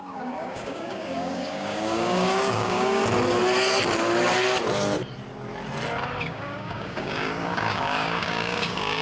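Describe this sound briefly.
Two drift cars in a tandem slide: engines revving hard with pitch rising and falling as the throttle is worked, over tyres squealing and skidding.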